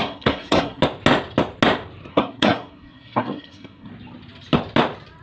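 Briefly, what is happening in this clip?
Hammer striking a screwdriver or punch held against a motorcycle's steering stem, knocking off the old knuckle (steering-head) bearing race: dozens of sharp metal-on-metal blows in quick runs with short pauses.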